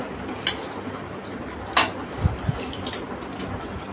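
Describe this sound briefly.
Close-up eating sounds of steamed momos being chewed: scattered wet smacks and short sharp clicks.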